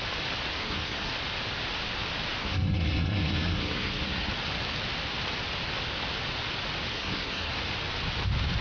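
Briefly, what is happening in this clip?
Thunderstorm: steady rain hiss.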